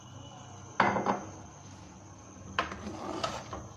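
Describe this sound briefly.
Metal ladle knocking and scraping against the side of a metal pressure-cooker pot while stirring thin meat gravy.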